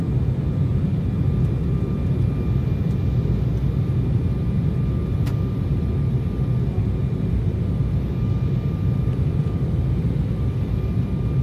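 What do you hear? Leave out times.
Steady low roar inside the cabin of an Embraer E190 airliner descending to land: turbofan engine and airflow noise, with a faint high steady whine over it.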